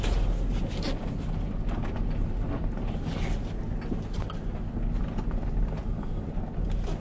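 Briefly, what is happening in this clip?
Camper van rolling slowly along a gravel road, heard from inside the cab: a steady low engine and road rumble, with scattered clicks and knocks from tyres on gravel and the van's body.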